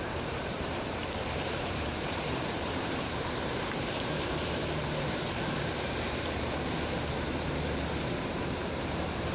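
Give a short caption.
Motor boats cruising past at low speed.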